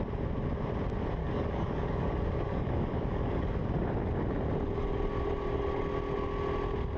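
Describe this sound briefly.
Sodi RT8 hire kart's four-stroke engine running hard through a lap, its note holding fairly steady at high revs.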